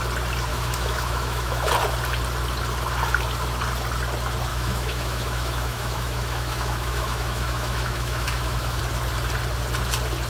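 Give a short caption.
Steady trickling and lapping of koi pond water over a low steady hum, with a few short splashes as koi take pellets at the surface from a hand.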